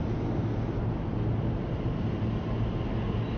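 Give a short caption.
Electric train running through the station.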